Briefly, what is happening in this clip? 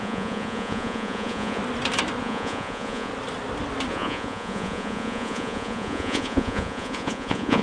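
A dense mass of honey bees buzzing in a steady, wavering drone as their cluster is scraped off a metal chimney flue into a tub.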